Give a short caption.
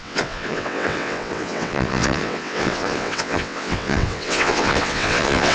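Mountain bike riding over rough trail.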